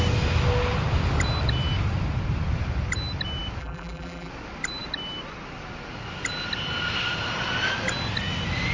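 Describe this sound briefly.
Jet aircraft engine running with a low rumble.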